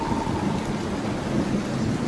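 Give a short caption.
Steady rain hissing throughout.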